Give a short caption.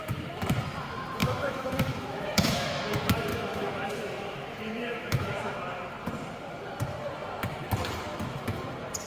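Volleyballs being struck by hand and bouncing on the hall floor: many irregular thuds, with players' voices throughout.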